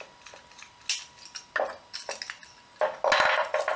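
Light metallic clicks, then a louder clatter of clinking metal about three seconds in, as a cartridge fuse is worked free of the metal contact clips of a service cutout fuse carrier with a screwdriver and by hand.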